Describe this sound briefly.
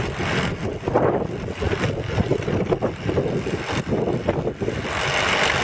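Wind buffeting the camera's microphone while moving along a road, mixed with road and traffic noise; the rush swells and eases several times.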